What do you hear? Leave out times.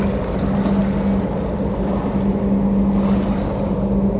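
Low steady drone of ship engines across the water.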